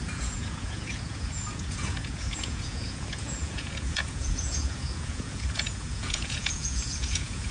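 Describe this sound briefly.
A cat crunching dry kibble, a steady run of small crisp clicks and chews.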